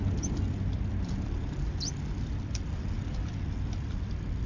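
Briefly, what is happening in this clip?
Outdoor ambience: a steady low hum of traffic with a few short bird chirps.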